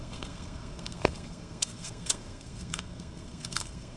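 Scattered light clicks and crinkles of a person moving about and handling crumpled sheet material, over a low steady hum.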